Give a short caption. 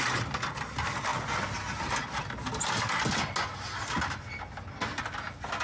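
Long metal car trim pieces clattering and scraping against each other and rustling a torn cardboard box as they are pulled out of it, in several loud bursts.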